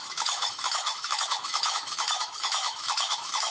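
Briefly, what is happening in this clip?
Qraqeb (lgrraba), Moroccan iron double castanets, one pair in each hand, clacked together in a fast, steady rhythm of sharp metallic clicks.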